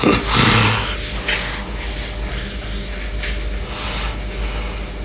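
A man's short snorting laugh: two loud breathy bursts just after the start, trailing off within about a second, then only faint scattered noises over a low steady hum.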